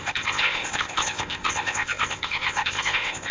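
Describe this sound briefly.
African wild dogs (painted dogs) twittering: a dense chorus of rapid, high-pitched chirps, many calls overlapping.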